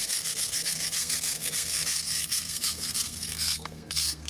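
Wire brush scrubbing a crumbling concrete step in rapid back-and-forth strokes, clearing off the loose material to prepare it for a patch. Near the end the strokes break off into a few separate scrapes.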